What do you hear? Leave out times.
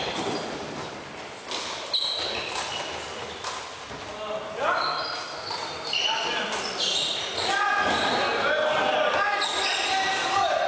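Floorball played in an echoing sports hall: players shouting and calling, with frequent sharp clacks of sticks against the plastic ball.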